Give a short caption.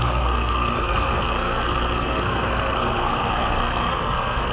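Biplane engine running steadily in flight, with wind rushing over the microphone of a camera mounted on the aircraft.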